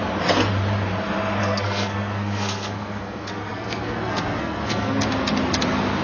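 Steady road-traffic noise with a low engine hum, and scattered light clicks over it.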